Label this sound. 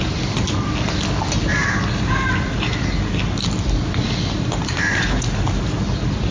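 crow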